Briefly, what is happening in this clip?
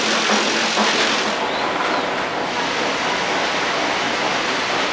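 Ammunition production machinery running: a continuous dense metallic rattling and clatter with a hiss, like metal cases moving through feeders.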